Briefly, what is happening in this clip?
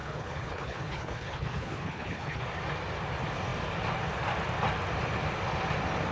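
Diesel locomotive approaching, a low engine rumble growing steadily louder.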